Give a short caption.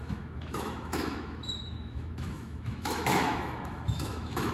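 Squash rally.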